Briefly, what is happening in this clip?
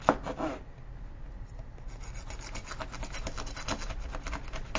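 Kitchen knife blade sawed rapidly back and forth across a stainless-steel chainmail cut-resistant glove: a fast scraping rasp of steel on steel rings. The blade is not cutting through the mail.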